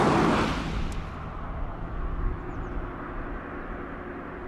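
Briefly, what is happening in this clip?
Audi A3 Sedan's 1.4 TFSI four-cylinder turbocharged petrol engine under hard acceleration in a string of short clips, its note rising through each gear and dropping at the upshifts.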